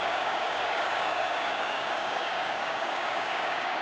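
Football stadium crowd noise: a steady, even roar of many voices with no breaks.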